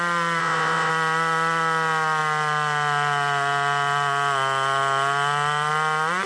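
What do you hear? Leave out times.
Ported Jonsered 2036 two-stroke chainsaw at full throttle cutting through a log, its engine pitch sagging several times under the load of the cut and climbing back. The saw is tuned a bit rich, with the carburettor not yet fine-tuned after the porting work.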